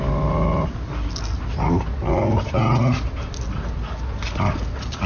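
Dogs play-fighting, growling at one another in several short bouts.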